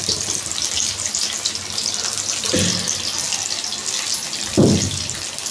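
Gram-flour pakoras deep-frying in hot oil in an iron kadhai: a steady dense sizzle with fine crackles. Two dull thumps come about two and four seconds in, the second louder.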